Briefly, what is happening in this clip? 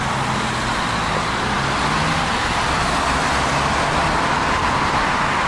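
Tram running on its track: a steady rumble of wheels and running gear.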